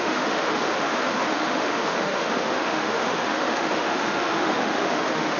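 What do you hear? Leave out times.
Steady rain falling: an even, unbroken hiss with a few faint single drop ticks.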